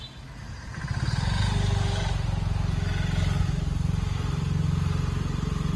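An engine running steadily with a low, pulsing rumble, growing louder about a second in and then holding.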